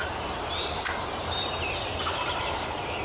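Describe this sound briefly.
Young wild hen turkey clucking.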